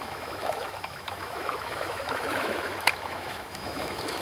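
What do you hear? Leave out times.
Small waves washing against shoreline rocks, with wind on the microphone.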